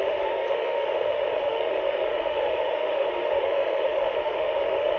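Steady FM hiss from an amateur radio transceiver's speaker on the ISS repeater channel, with no station talking. It is an even rushing noise, held at about the same loudness as the voices on the channel.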